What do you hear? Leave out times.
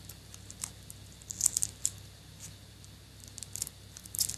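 Sticky tape being snipped with small scissors and handled, heard as three short clusters of crisp snips and crackles.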